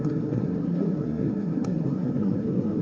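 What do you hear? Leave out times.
A steady low mechanical hum from background equipment, with a couple of faint light clicks as plastic housings are pulled off crimped jumper-wire connectors.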